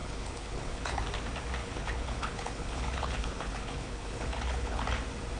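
Computer keyboard typing: a run of quick key clicks starting about a second in and stopping shortly before the end, as text is entered into form fields.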